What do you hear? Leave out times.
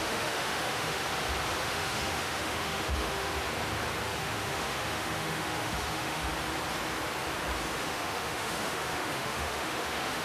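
A steady, even rushing noise spread across the whole range, with a few faint low thumps.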